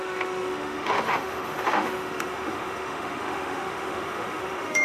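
Green plastic toy excavator bucket scraping into a pile of gravel, with two crunchy scrapes about one and two seconds in, over a steady small-motor whir. A sharp click comes near the end.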